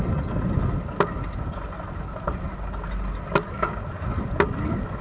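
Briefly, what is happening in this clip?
Bicycle ride heard through a bike-mounted action camera: a low rumble of wind and road.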